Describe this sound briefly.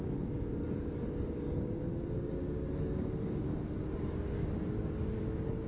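Kawasaki Z900's inline-four engine running at highway cruising speed.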